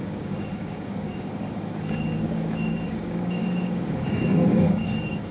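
Backup alarm of a JCB backhoe loader beeping steadily, a beep roughly every three-quarters of a second, over the machine's diesel engine running. The engine note swells about four and a half seconds in.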